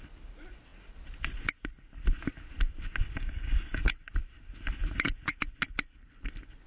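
A GoPro camera in a GoPro Fetch dog harness jostling on a moving dog's back: irregular sharp clicks and knocks over a low rumble of handling noise.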